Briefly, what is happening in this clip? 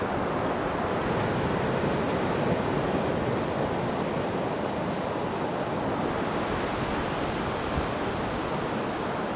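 Ocean surf breaking on a beach.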